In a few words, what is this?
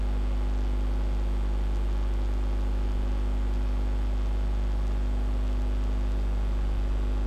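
mains hum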